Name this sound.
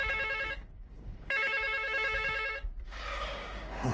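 telephone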